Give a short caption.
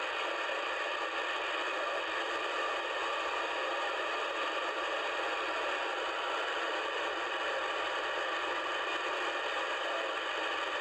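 Magnum 257 radio's speaker giving a steady FM static hiss on 27.781 MHz, with no station coming through.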